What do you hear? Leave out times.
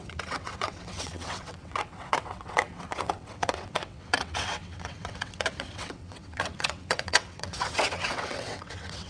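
Scissors cutting through cardstock paper: an irregular run of short snips and crunches as the blades close through the card.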